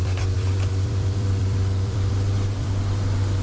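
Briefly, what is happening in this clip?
Car engine and road noise heard loudly from inside the cabin while driving: a heavy low drone that rises in pitch as the car pulls away.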